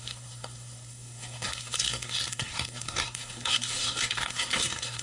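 A hand rummaging in a small metal tin and moving small items of survival gear about: a string of light clicks, taps and crinkles that starts about a second in, over a steady low hum.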